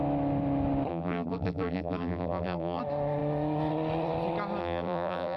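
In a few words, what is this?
motorcycle engine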